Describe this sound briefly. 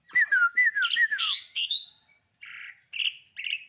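Caged songbirds singing: separate phrases of chirps and whistles.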